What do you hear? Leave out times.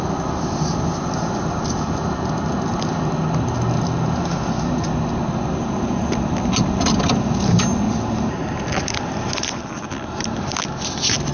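Car engine and road noise heard from inside the cabin as the car rolls slowly.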